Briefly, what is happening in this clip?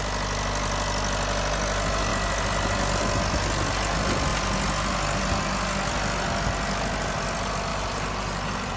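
Tractor engine running steadily while it tows trailed gang mowers over grass, with the whir of the mower reels.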